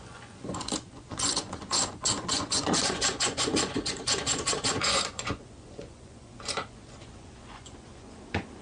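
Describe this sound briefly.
A ratchet clicking in three bursts of quick, even clicks as bolts are turned on an aluminium extrusion frame.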